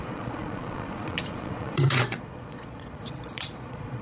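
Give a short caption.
A jar being handled: a few light clicks and knocks.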